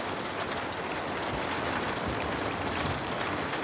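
Steady rain pattering against window glass, with scattered individual drop taps over a continuous hiss and a low rumble underneath.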